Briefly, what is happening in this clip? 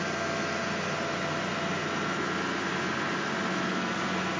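Ferry boat's engine running steadily underway, a constant drone with water noise from the moving hull.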